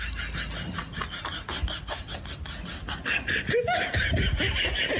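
A person snickering: quick breathy pulses, several a second, that rise into louder, pitched giggling about three seconds in.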